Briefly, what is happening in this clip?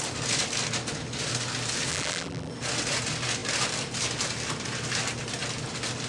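Wax paper being handled and wrapped, crinkling in an uneven run of small crackles.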